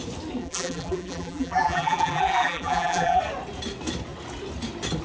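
A rooster crowing once, about one and a half seconds in, lasting about a second and a half.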